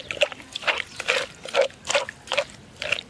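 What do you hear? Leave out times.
Wet chili paste being pounded and mixed in a large clay mortar with a wooden pestle and a spoon.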